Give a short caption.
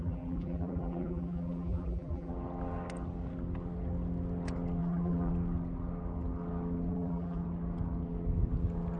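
A boat motor running steadily, a low rumble with a few steady humming tones, with several short sharp clicks over it.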